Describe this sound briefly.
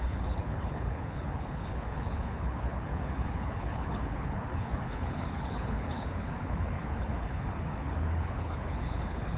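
Bluethroat singing: a varied run of high, repeated chirps and whistles.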